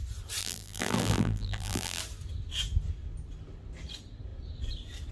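Metal scraping and creaking in short bursts as a steel strip from a scrap copper-aluminum radiator coil is twisted and bent by hand, the loudest scrape about a second in.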